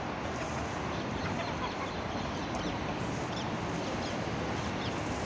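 Farmyard ambience: a steady outdoor hiss with a few faint, short chicken clucks.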